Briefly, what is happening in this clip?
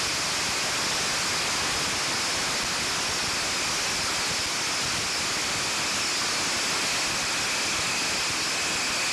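Thousands of bottle rockets firing at once from a two-storey beehive rocket tower, merging into one unbroken, dense hiss and crackle with no gaps.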